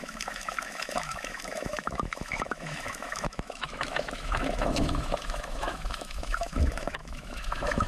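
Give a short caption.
Water noise heard through an underwater camera.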